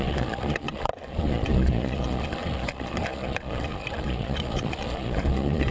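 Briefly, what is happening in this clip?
Mountain bike rolling and rattling over a rough dirt trail, heard through a handlebar-mounted camera with wind buffeting the microphone.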